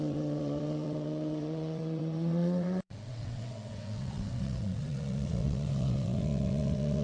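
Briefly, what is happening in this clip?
Motorcycle engines passing through a hairpin bend, their pitch falling into the corner and rising again as they accelerate out. There are three passes cut together, with a brief drop-out at each cut.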